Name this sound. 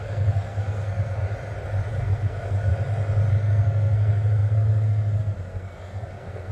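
vehicle engine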